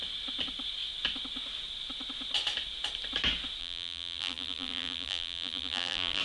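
A small blade scraping across damp watercolour paper in short repeated strokes, scraping rock shapes into the paint. There is one sharper tap about halfway through.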